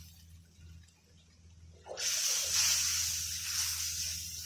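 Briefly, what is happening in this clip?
Sharp clinks of metal utensils against the wok and bowl, a handful of single strikes.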